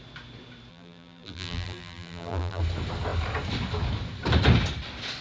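Sliding passenger doors of a stopped Nankai 1000 series electric train working: a rush of air and rumble starts about one and a half seconds in, peaks in a heavy thud about four and a half seconds in, then a sharp click.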